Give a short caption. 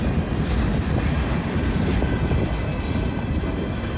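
Freight cars rolling past over a road crossing, wheels clattering over the rail joints; the last car goes by and the rolling sound fades steadily as the train moves away.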